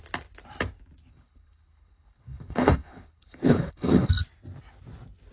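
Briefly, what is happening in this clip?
Carpet being ripped up and cut with a utility knife.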